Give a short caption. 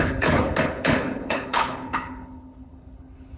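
Hammer blows on the steel pipe of a smoker's collector, knocking it down into place against a fresh tack weld.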